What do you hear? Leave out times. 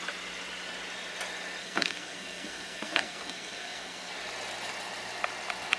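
A steady low hum, with sharp clicks and knocks at irregular intervals over it.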